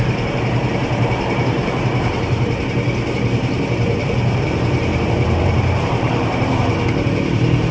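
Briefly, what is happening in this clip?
Steady low rumble of motor vehicle engines.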